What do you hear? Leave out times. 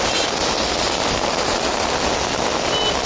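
Heavy rain falling steadily on a road.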